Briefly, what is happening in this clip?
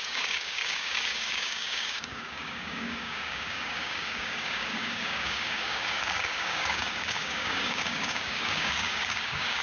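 HO-scale model train running on Kato Unitrack: a steady rolling hiss with rapid clicking as the wheels pass over the track joints.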